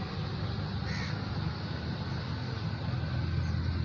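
A bird calls once, briefly, about half a second in, over a steady low hum.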